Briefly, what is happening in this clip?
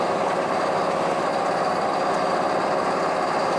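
John Deere 6430 tractor running under load while driving a Shelbourne Reynolds PowerSpread side-discharge muck spreader, whose rotor throws muck out the side: a steady mix of engine and machinery noise.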